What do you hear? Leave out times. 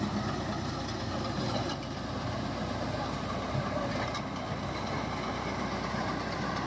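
Massey Ferguson tractor's diesel engine running steadily under load as it drives a front-mounted reaper-binder through standing wheat.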